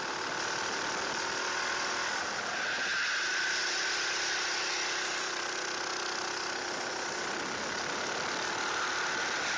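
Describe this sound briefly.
Go-kart engine running at race speed, heard from the driver's seat of the kart. The engine note drops and picks up again several times as the throttle changes through the corners.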